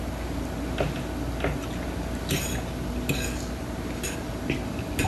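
A person eating: faint, scattered clicks of a metal fork against a plate, with chewing, about seven small clicks in all.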